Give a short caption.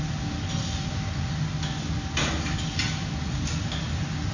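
Kitchen room sound: a steady low machine hum with a faint high steady tone, broken by a few short clatters of kitchenware being handled.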